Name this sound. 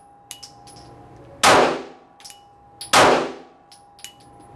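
pistol gunshot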